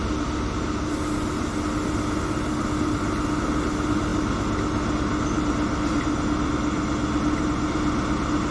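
Diesel train engine running with a steady drone and a constant hum.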